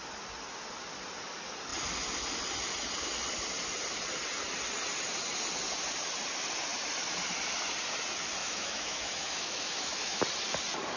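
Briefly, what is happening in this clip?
Rushing water of a mountain river and waterfall.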